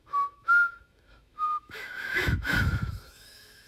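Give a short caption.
A person whistling a few short notes.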